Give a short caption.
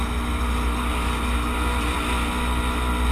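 Kreidler moped engine running under way.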